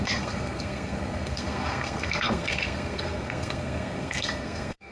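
A ladle scooping thick tomato curry from a pot and pouring it into a ceramic bowl: soft liquid sloshing and dripping, with a few light clicks of the ladle against the bowl and pot. The sound cuts out briefly near the end.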